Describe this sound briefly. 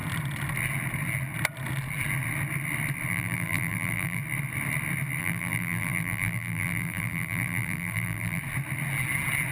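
Steady, unbroken rumble and hum of a moving vehicle, with a few faint clicks.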